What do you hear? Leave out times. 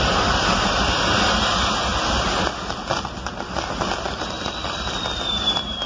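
Fireworks on a castillo, a fireworks tower, going off: a few sharp pops.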